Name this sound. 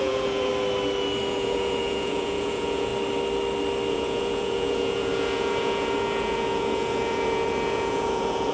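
router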